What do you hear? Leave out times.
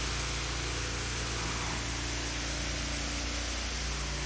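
Pressure washer running steadily: high-pressure water from a twin-nozzle wand hissing against concrete, over a steady low hum.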